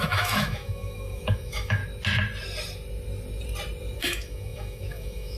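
A few light clacks and knocks from a long-handled ladle against a clay pot and a plate as thick fish curry is served onto rice, the sharpest nearly two and a half seconds in, over a faint steady hum; the sound cuts off suddenly just before the end.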